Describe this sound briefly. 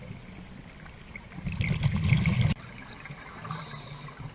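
Scuba diver's regulator breathing underwater.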